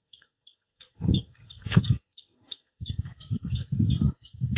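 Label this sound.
forest wildlife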